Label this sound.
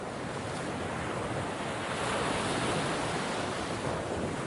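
ocean waves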